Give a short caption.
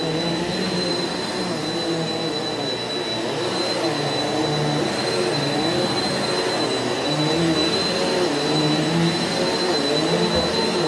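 Eureka NEU180B Power Speed bagless upright vacuum running steadily over carpet as a dry pre-vacuum before steam cleaning, with a constant high motor whine and a lower hum that wavers up and down in pitch.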